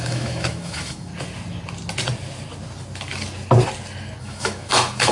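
Tarot cards being shuffled by hand: soft, irregular clicks and flicks of the cards, with a sharper knock just before three and a half seconds in and a quick run of clicks near the end.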